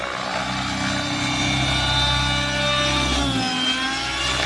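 Align T-Rex 600E electric RC helicopter in stunt flight: a steady whine from its electric motor and rotors. About three and a half seconds in, the pitch dips briefly and climbs back.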